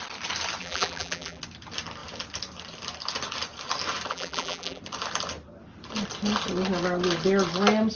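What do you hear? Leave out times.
Crinkling plastic snack wrappers and rustling packaging with a dense run of quick clicks and taps, as snack packs and candy bags are handled and tucked into a plastic tub gift basket.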